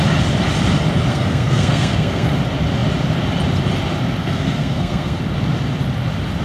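Freight train of grain hopper wagons rolling away behind an M41 diesel-hydraulic locomotive: a steady low rumble of wheels on rails and the distant engine, slowly fading.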